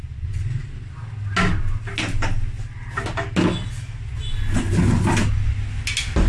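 Knocks and clatter of a Megatec mini inverter welder being set down on a mat and its welding cables being handled, several separate sharp knocks with some rustling between them.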